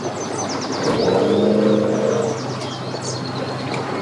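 An engine's hum swells for a couple of seconds and then eases off. Birds chirp over it, with a quick run of high chirps about half a second in.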